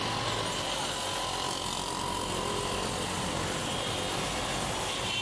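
Street traffic of motorcycles and auto-rickshaws, their small engines running with a steady, even drone.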